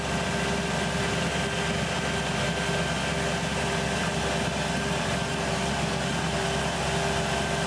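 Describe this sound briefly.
Tractor engine running steadily while the tractor plows snow, heard from the driver's seat.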